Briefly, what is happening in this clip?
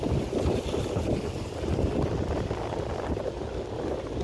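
Pick-up truck driving slowly over a rough concrete jetty.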